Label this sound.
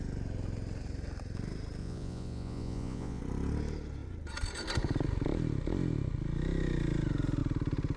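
motorcycle engine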